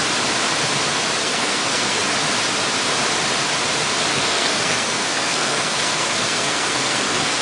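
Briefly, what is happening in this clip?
Waterfall and a rocky stream rushing steadily, water pouring and cascading over boulders as one even hiss that does not change.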